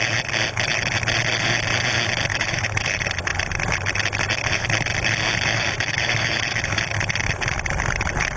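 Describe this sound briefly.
Engine of a Kymco 250 sport quad running as it rides a dirt forest track, under a steady rushing noise.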